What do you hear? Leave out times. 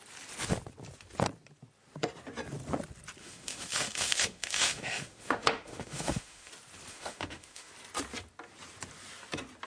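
Fresh seri (Japanese parsley) stems and leaves rustling, crinkling and tearing as hands sort and pick through the bunch, with small taps and ticks against a wooden cutting board.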